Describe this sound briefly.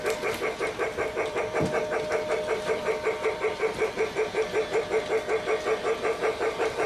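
Polar Express toy train running around its circular track.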